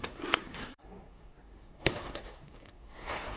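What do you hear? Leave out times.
Frosty ice being bitten and chewed close to the microphone: a quick, irregular run of crisp crunches and crackles.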